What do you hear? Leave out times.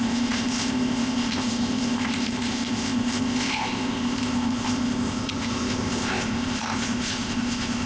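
Steady low electrical hum, with scattered soft squelches and small knocks as an oil-soaked felt journal pad is worked back and forth by gloved hands into a locomotive axle journal box.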